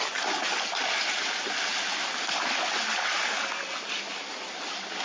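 Macaques swimming and splashing through water: a run of quick splashes and sloshing, with one sharp splash about halfway through, easing off near the end.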